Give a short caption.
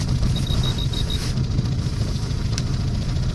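Small outboard motor running steadily at low trolling speed, a low hum.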